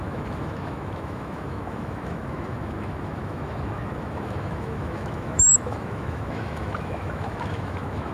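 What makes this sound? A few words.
water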